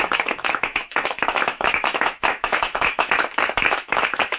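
Several people clapping: a dense patter of quick hand claps that thins out near the end.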